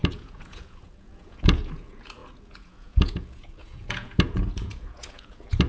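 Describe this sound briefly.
Close-miked eating by hand: irregular chewing and mouth smacking of fried rice and chicken Manchurian, with many small clicks and soft thumps as fingers pick food off the plates.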